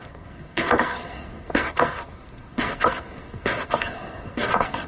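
A chef's knife slicing a purple eggplant into rounds. Each cut ends in a sharp knock on the wooden cutting board, about six strokes at roughly one a second.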